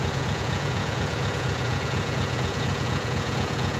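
Scania V8 diesel truck engine on an open exhaust pipe, idling steadily with an even low pulse, heard from inside the cab.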